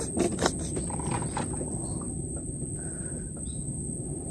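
Mangrove river ambience: a steady high-pitched insect whine over a low rumble, with a few faint bird chirps. A quick run of sharp knocks or clicks fills the first second.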